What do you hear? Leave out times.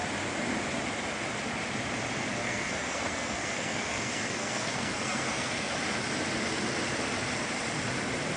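Steady rushing noise of fountains splashing in a lake.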